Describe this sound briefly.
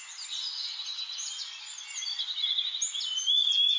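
Birdsong.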